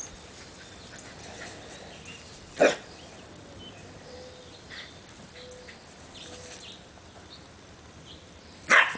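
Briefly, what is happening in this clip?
Dogs at play, barking.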